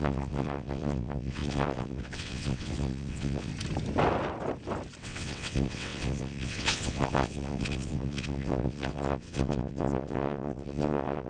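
Mountain bike riding fast over rough slickrock: knobby tyres grinding on rock and grit, with constant clatter and knocks from the bike jolting over ledges and stones, and wind rushing on the microphone.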